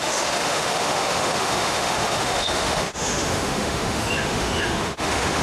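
Steady outdoor background noise, an even hiss, with a few faint, short, high bird chirps. It is broken by three brief dropouts.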